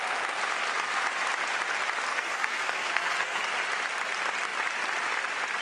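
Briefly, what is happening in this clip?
Audience applauding steadily.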